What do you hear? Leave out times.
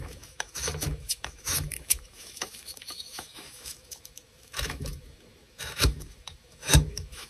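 Small hand carving tool cutting into basswood: short, irregular slicing cuts with pauses between them, mixed with soft knocks as the carving is turned in the hand.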